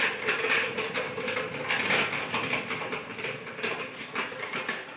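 A quick run of metallic clicks and rattles from a trolley jack being pumped to lift the rear axle back into place under the car.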